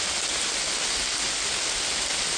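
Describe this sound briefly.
Steady rain falling on forest foliage: an even hiss of drops with an occasional louder single drop.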